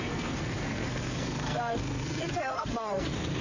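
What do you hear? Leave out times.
A man's voice speaking in short, scattered phrases over a loud, constant low hum.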